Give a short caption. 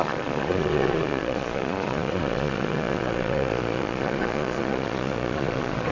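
Car driving slowly, heard from inside the cabin.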